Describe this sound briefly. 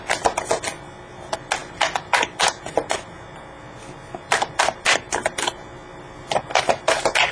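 A tarot deck being shuffled by hand: runs of quick, soft clicking flicks of the cards, in about six spells separated by short pauses.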